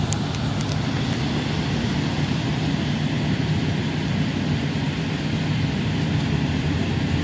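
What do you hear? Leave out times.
Pickup truck engine idling, a steady low hum.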